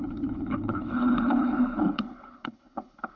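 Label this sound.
motor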